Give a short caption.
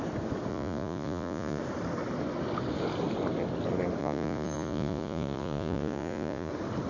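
Steady wind noise on the microphone over small waves washing onto a sandy shore.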